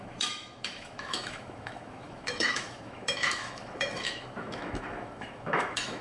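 Forks and spoons clinking and scraping on black sizzle plates while people eat, a dozen or so separate short clicks and scrapes, the sharpest about half a second in.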